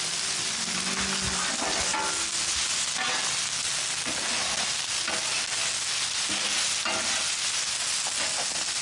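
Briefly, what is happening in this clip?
Ribeye steaks and shrimp sizzling steadily on a hot flat-top griddle.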